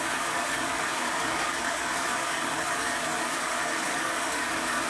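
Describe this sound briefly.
Wen 5-inch metal-cutting band saw running steadily as its blade cuts through metal bar stock.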